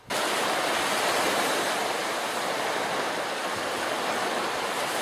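Steady rushing wash of small waves in shallow water at the shore. It starts abruptly a fraction of a second in and holds even, with no distinct splashes.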